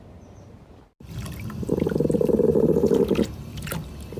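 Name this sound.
hair clippers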